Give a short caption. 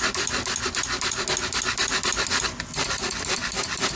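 Logitech G Pro Wireless mouse being worked through a function test after a switch replacement.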